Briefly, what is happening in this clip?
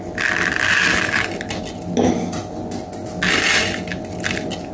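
Uncooked rice grains poured onto a slab of ground meat in a clay tagine in three short rustling bursts.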